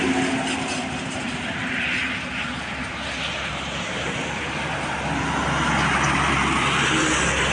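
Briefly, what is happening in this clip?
Highway traffic noise.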